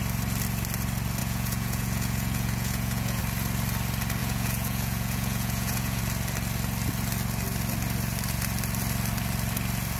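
Automated arc welding on a steel rail: a steady low machine drone from the welding set, with the arc hissing and crackling over it.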